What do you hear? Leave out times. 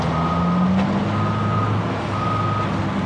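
Diesel locomotive engine running loud and close.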